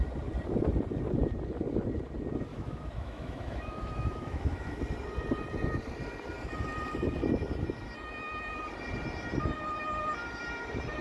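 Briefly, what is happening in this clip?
Emergency vehicle's two-tone siren (German Martinshorn), alternating steadily between a high and a low note and growing louder as the vehicle approaches, over road and engine noise.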